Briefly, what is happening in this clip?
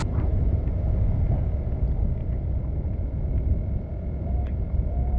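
Wind buffeting the microphone: a loud, low, steady rumble with no engine-like rhythm.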